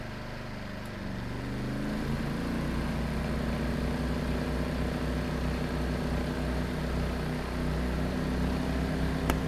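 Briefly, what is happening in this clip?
Two WEN 2000-watt inverter generators running in parallel under the load of a 1500-watt heater on high.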